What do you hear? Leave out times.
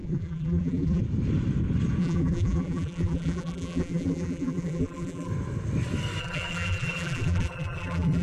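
ATR 72-600's twin Pratt & Whitney PW127 turboprops and propellers droning on landing approach.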